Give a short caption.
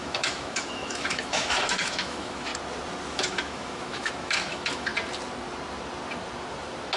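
Irregular metallic clicks and clinks of a combination wrench working bolts on a concrete grinder's metal frame, in short clusters with gaps between.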